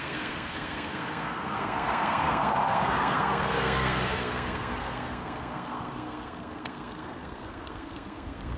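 Cars passing on a road: tyre and engine noise swells to a peak about two and a half seconds in and fades away, and another car approaches near the end.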